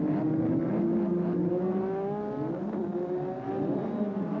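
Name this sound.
race car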